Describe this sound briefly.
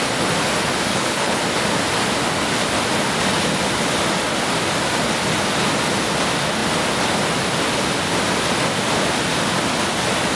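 Creek whitewater rushing down a rocky cascade between boulders: a loud, steady rush of water noise.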